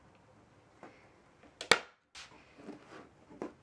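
Manual staple gun firing a staple through upholstery fabric into the wooden frame, a single sharp snap about two seconds in, with a few fainter clicks and knocks of handling around it.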